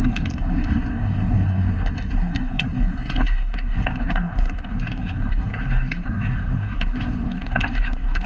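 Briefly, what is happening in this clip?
A hillclimb race car's engine heard from inside the cabin, its pitch rising and falling as it drives, with sharp knocks and rattles over the road noise.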